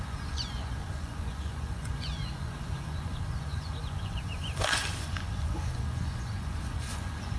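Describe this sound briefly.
A baseball bat striking a ball off a batting tee.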